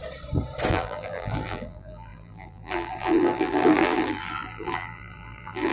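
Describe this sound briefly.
Rock and soil tipped from an excavator bucket into the steel body of a Hino 300 dump truck: bursts of rushing, clattering spill with several sharp knocks, over the steady hum of the SANY excavator's engine.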